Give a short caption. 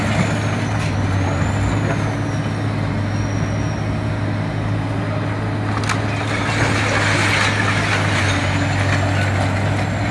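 High-reach demolition excavator running steadily with a deep engine hum and a high, wavering whine, as its crusher jaws break up concrete.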